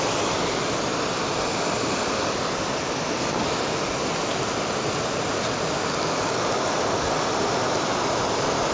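Steady rush of water pouring over an old mill dam spillway.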